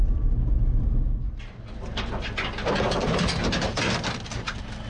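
Low vehicle rumble from a moving truck for about a second and a half, then a run of metallic clicks and rattles as the dog box on the back of a ute is opened and a hunting dog gets out onto the tray.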